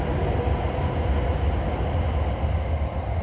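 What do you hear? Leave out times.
W7 series Shinkansen trainset pulling out of the station and accelerating: its traction motors whine, rising steadily in pitch, over running and wheel noise that grows louder.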